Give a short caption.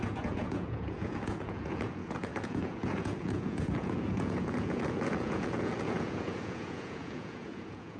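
Fireworks display: a dense run of overlapping bangs and crackling.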